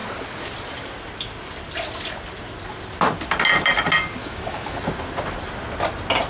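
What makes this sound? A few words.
waves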